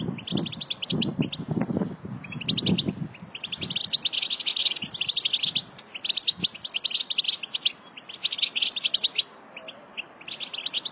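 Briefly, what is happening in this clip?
A group of European goldfinches twittering.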